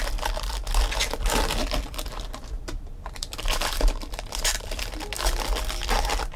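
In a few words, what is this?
card pack wrapper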